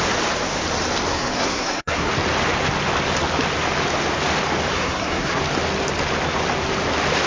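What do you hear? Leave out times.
Outboard engines of passing center-console fishing boats humming under the rush of surf and wind on the microphone.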